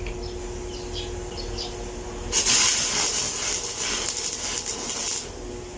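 Electric arc welding on a steel pipe post: the arc strikes about two and a half seconds in, crackles and sizzles for about three seconds, then breaks off.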